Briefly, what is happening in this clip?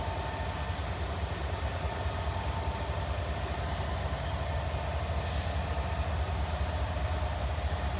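Freight train rolling past: a steady, loud low rumble of wheels on the rails.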